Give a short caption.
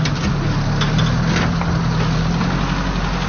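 Engine of an 860 two-wheel-drive farm tractor running under load. Its speed sags and recovers again and again as it pushes soft, wet dirt and struggles for traction. A few sharp knocks and clanks come through over it.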